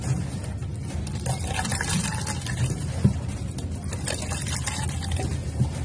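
Wet squelching and splashing as hands squeeze and knead shredded banana heart in a basin of water, with water trickling in.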